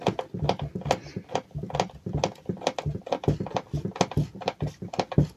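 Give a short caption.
Screwdriver tightening the cable-grip locking screw on a plastic site-transformer case, heard as small irregular clicks and scrapes of the tool and hand work.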